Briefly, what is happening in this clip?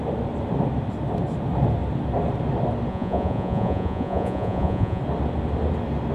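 Passenger train running at speed, heard from inside the carriage: a steady rumble of wheels on rail with a faint constant hum.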